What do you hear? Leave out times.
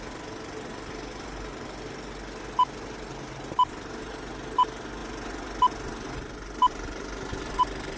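Film projector running with a steady mechanical rattle that grows gradually louder.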